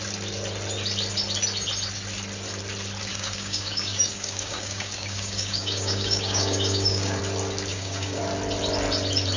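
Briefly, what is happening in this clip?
Small garden fountain trickling water from its basin into a tub, with young European goldfinches twittering over it again and again.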